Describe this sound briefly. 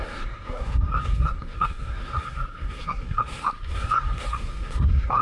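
A pack of Ariégeois scent hounds baying on a trail in repeated bursts of voice.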